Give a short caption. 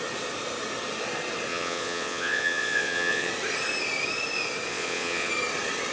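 Handheld hair dryer blowing steadily.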